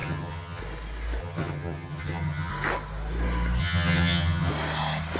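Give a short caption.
Off-road vehicle's engine running and revving.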